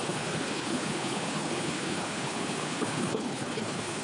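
Steady, even roar of foundry floor noise while moulds are being cast, with a couple of faint knocks about three seconds in.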